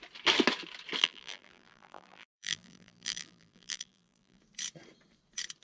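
Small metal screws clinking and rattling in a clear plastic parts organizer as it is handled and picked through, a string of short, separate clicks with quiet gaps between them.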